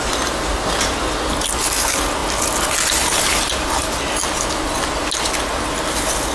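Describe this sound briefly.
Soft crisp crunches and crackles from fresh lettuce and herbs being picked and torn with gloved hands, mixed with mouth-close chewing.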